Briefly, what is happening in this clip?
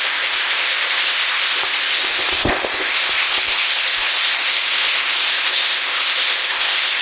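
Small waterfall splashing down over rock: a steady hiss of falling water.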